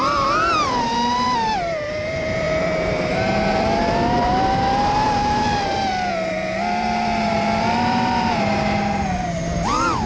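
Whine of a 5-inch FPV racing quadcopter's brushless motors (MB 2207 2400KV) and three-blade DAL 5040 props in flight, the pitch rising and falling with the throttle. It wavers up and down at first, holds fairly steady through the middle, then drops sharply and climbs again near the end.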